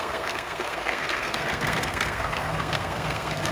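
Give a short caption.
A 1:48-scale LEGO model train running on plastic LEGO track, its wheels rolling with a steady rattle and many small clicks over the rail joints.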